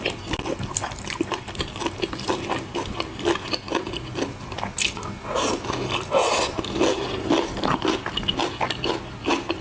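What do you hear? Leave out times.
Close-up eating sounds: a person biting and chewing crispy sweet-and-sour fried pork (guo bao rou) and eggplant, with irregular crunches throughout.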